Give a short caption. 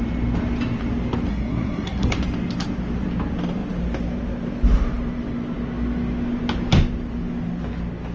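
A steady low mechanical hum with a faint hiss.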